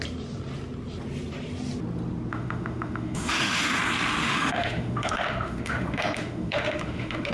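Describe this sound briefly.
A string of short household sounds.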